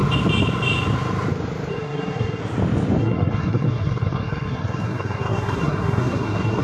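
Motorcycle riding along a road: the engine running steadily under wind and road noise. A brief steady beep-like tone sounds for about a second near the start.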